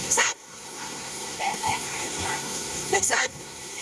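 Basketball shoes squeaking on a hard outdoor court, two short squeaks, one near the start and one near the end, over a steady rushing hiss and faint voices of players and onlookers.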